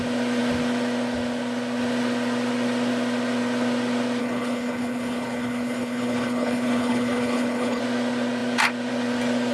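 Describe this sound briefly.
Hot-air rework station in use on a laptop logic board to lift the BIOS chip: a steady electrical hum with one sharp click.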